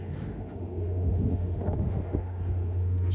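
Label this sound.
low hum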